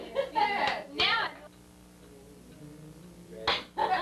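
Men's voices talking briefly in a small room, then a sharp smack about three and a half seconds in, followed by more voices.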